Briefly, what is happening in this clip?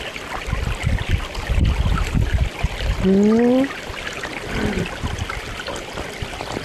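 Small rocky mountain stream trickling and gurgling.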